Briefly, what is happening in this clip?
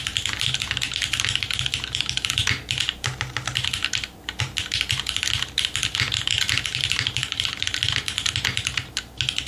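Continuous typing on a Monokei x TGR 910 v2 ME mechanical keyboard: lubed Cherry MX Black Hyperglide linear switches in a top-mounted polycarbonate plate under GMK keycaps, giving a dense, steady stream of keystrokes with a few brief pauses.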